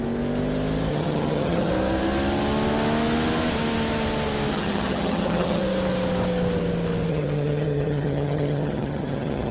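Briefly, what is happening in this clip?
BMW S1000RR inline-four engine heard from on board the motorcycle.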